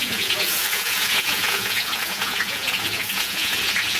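Chopped onions sizzling in hot oil in a karahi over a fire, a steady crackling sizzle as they are scooped into the pan.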